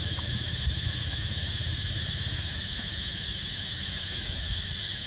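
Steady outdoor insect chorus, a continuous high buzzing drone, over a low rumble, with a single soft knock about a second in.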